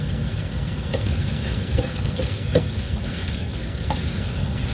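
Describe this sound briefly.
Pad thai frying in a pan.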